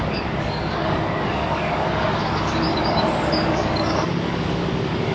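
Narrowboat engine running steadily under way, with a few bird chirps about halfway through.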